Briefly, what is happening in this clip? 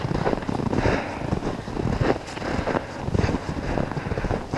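Footsteps crunching through deep snow at a walking pace, a string of soft irregular crunches.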